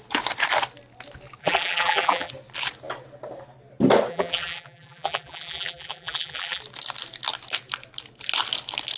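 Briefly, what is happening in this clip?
Foil hockey card pack wrappers crinkling as a stack of packs is handled and slit open with a knife, in irregular spells of crackling with short pauses.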